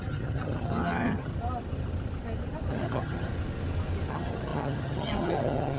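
Minibus engine idling with a steady low hum, under scattered quiet talk from the passengers and one short call about half a second in.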